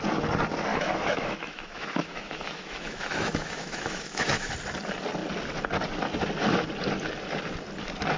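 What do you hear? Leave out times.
Mountain bike descending fast over loose gravel and rocks: tyres crunching on stones and the bike rattling over a constant run of bumps and knocks.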